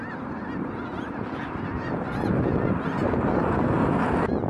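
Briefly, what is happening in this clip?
A large flock of snow geese calling, a dense chorus of many overlapping honks.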